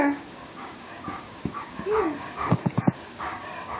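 A large white dog whining: a short whine that rises and falls right at the start, and a softer one about two seconds in, with a few short clicks between.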